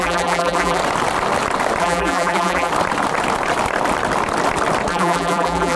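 A crowd applauding: many people clapping in a steady, dense stream.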